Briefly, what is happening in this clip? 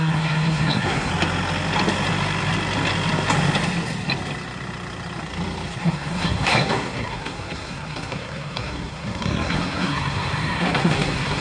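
Kubota farm tractor's diesel engine running under load while it drags a disc plough through brush.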